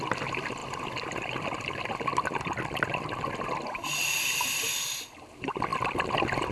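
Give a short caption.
Underwater sound of scuba breathing: steady crackling and bubbling of exhaled air.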